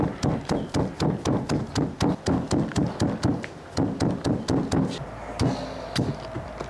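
A knife chopping tender jackfruit into small bits, quick even chops at about three a second that thin out to a couple of scattered strokes after about five seconds.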